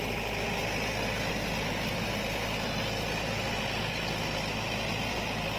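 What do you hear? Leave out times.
Mahindra 575 DI tractor's four-cylinder diesel engine running steadily under load, driving a 7-foot rotavator whose spinning blades churn through the soil.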